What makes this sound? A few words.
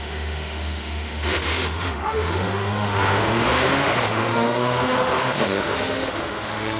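motorcycle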